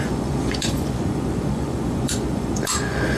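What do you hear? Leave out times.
Three short, sharp clicks from handling a Hinderer XM-24 folding knife: one.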